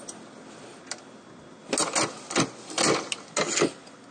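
Small metallic clicks and clinks of fountain pen parts being pressed together on a lathe and lifted out: a sharp tick just after the start, then a run of clicks and knocks about two to four seconds in.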